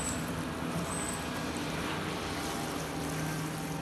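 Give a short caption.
Small waves lapping and trickling on a sandy lakeshore over a steady low hum, with a few faint, short high chirps scattered through.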